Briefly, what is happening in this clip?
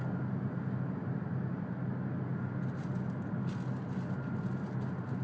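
Steady running noise inside the passenger cabin of an E2 series Shinkansen train in motion: a low rumble with a hiss over it and a few faint clicks.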